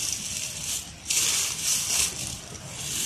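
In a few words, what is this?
rustling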